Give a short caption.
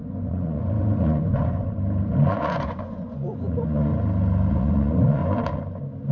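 Aston Martin V12 Vantage S's V12 engine running at low speed while the car manoeuvres.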